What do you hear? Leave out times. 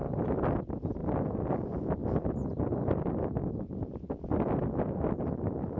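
Wind buffeting the microphone over the engine and propeller of a Softex V-24 light aircraft taxiing on a grass airfield, with a few faint bird chirps.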